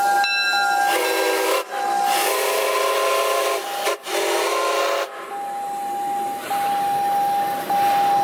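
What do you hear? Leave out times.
Steam locomotive hissing loudly with escaping steam, with a steady tone that breaks at regular intervals.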